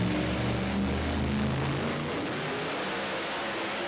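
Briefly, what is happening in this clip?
Two-wheel-drive pulling tractor's supercharged engine at full throttle, dragging the weight-transfer sled down the track.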